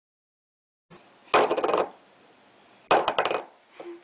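A ceramic pet food bowl clattering against a wooden floor as a cat eats from it: two short bursts of rapid clinks, the first about one and a half seconds in and the second about a second and a half later.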